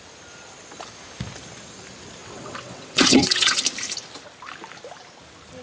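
Mostly faint, with one short burst of water splashing about three seconds in that trails off into running and dripping water for about a second. A few faint drips come before and after it.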